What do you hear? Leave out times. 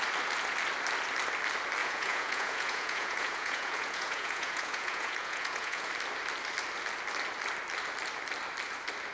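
A small seated audience applauding steadily, many hands clapping together.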